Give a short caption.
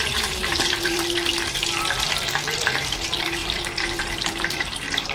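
Rice and its liquid simmering and sizzling in a pan on the stove.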